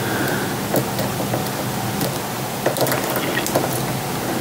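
A few faint, irregular clicks of a hook pick working the pins inside a Sargent pin-tumbler lock, under tension from a tension wrench.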